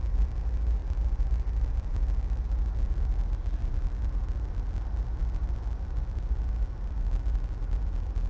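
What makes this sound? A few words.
car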